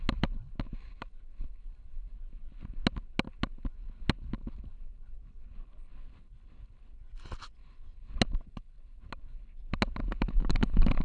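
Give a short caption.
Handling noise from a Xiaomi Yi action camera strapped to a French bulldog's harness as the dog moves about.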